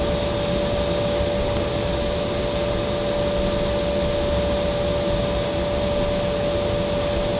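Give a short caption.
Cabin noise of an Embraer 170 taxiing at idle power: a steady rush with a low rumble and a constant whine.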